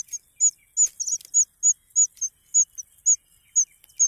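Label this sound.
nestling bird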